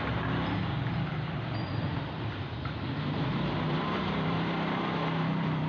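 A motor vehicle engine running steadily over outdoor background noise, growing a little louder over the last couple of seconds.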